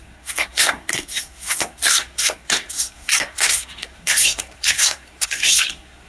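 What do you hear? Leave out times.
Tarot deck being shuffled by hand.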